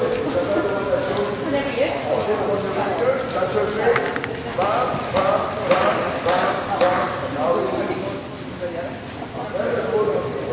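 Hoofbeats of a horse cantering on soft arena sand, with a person talking over them.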